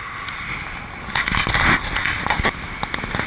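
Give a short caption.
Airflow rushing over an action camera's microphone in paraglider flight, a steady hiss.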